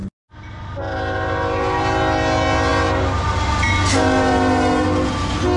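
Locomotive horn on a passing train, several notes sounding together in long blasts, starting about half a second in, over the low rumble of the locomotive.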